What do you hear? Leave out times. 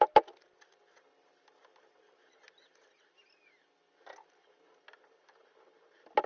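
Handling of PVC drain pipe, fittings and a can of pipe cement.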